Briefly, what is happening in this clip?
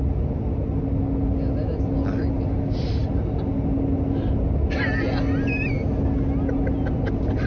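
Steady low road and engine rumble inside a moving pickup truck's cab.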